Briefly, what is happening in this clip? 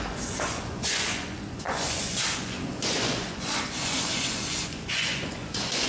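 A string of short, irregular scuffing and rubbing noises, about a dozen, from people moving about and handling things at the mount.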